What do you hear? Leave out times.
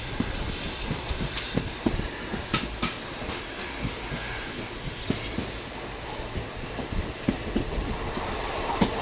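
Train running through a rail yard, heard from on board: its wheels clatter over rail joints and points, over a steady rumble.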